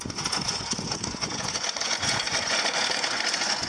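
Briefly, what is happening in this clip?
Small wooden dog wagon on spoked wooden wheels rolling over a rough gravelly road surface, a steady dense rattle and crunch that sets in as the cart starts moving.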